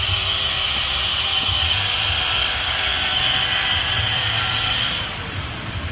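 A power tool runs steadily with a high whine for about five seconds, then stops, leaving a lower background of site noise.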